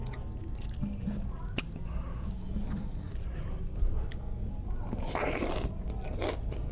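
Mouth sounds of a person eating rice, water spinach and sambal with the fingers: small wet chewing clicks, then, about four and a half seconds in, a loud sucking slurp lasting under a second as a handful of food goes into the mouth, followed by three shorter ones.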